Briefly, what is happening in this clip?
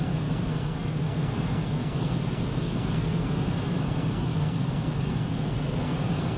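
Steady rush of air in a glider's cockpit on aerotow, with a low steady drone underneath and no change throughout.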